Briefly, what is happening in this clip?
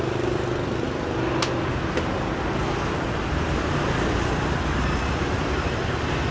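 Steady low background rumble.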